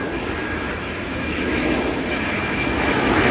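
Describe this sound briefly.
Boeing 747-400 freighter's four turbofan engines at takeoff power as it climbs away.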